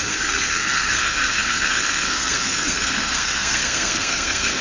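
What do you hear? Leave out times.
Small H0 model train running on three-rail metal track: a steady whirring hiss from the locomotive's electric motor and its wheels rolling over the rails, with a slight low rumble that comes and goes as it rounds the loop.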